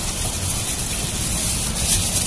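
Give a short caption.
Steady hiss of cooking on a gas stove: a wok of spiced broth with chunks of meat heating over the burner, with a few faint clicks.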